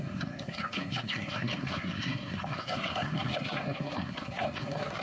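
Milk pouring from a carton into a large stainless-steel pot, splashing into it in an irregular stream.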